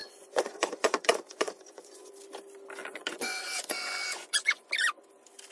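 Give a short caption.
Irregular clinks, knocks and scrapes of a metal bath bomb mold and gloved hands against stainless steel mixing bowls as loose bath bomb powder is scooped and broken up.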